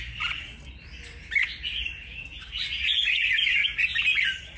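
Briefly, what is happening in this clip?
Caged red-whiskered bulbul singing.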